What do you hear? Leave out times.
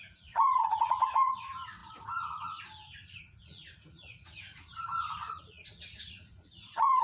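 Zebra doves cooing.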